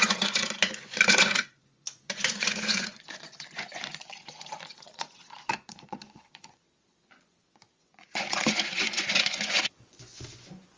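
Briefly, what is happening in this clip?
Hot water poured from an electric kettle into a glass jar, among other kitchen sounds of running water and glass and dishes knocking. The sounds come in separate bursts.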